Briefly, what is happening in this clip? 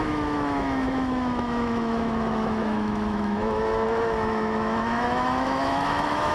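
Suzuki 1000 cc superbike engine at racing speed from onboard.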